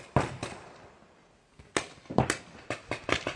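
Paintball markers firing in sharp, irregular pops: a few shots, a pause of about a second, then a quicker run of shots.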